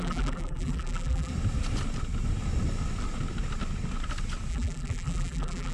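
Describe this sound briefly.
Mountain bike rolling down a dirt trail: steady wind rumble on the microphone with tyre noise on the dirt and frequent small rattles and clicks from the bike.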